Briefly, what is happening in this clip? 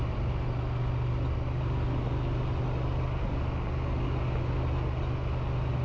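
Triumph Street Twin's parallel-twin engine and exhaust under way, heard from the rider's chest. The engine note holds steady.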